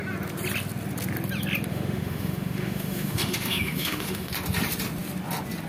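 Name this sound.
parakeet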